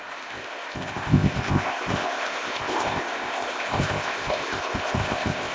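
Shallow creek rapids, water rushing over rocks past the canoe's bow. Irregular low rumbling sits underneath from about one and a half seconds in.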